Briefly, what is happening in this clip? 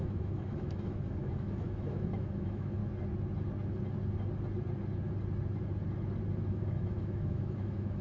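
Front-loading washing machines running a quick wash, drums tumbling wet laundry with a steady motor hum and a few short clicks of items knocking against the drum.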